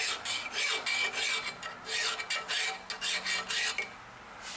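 Hand file rasping across the edge of a model steam engine's flywheel casting in light finishing strokes, about three a second, stopping about four seconds in. The strokes blend the edge into a smooth, even line.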